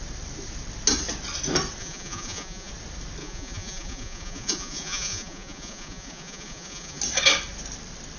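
Chicken, mushrooms and vegetables sizzling steadily in a stainless steel sauté pan as a metal spatula stirs them, with about five scrapes of the spatula against the pan, the loudest near the end. The chicken is giving off its juices into the pan.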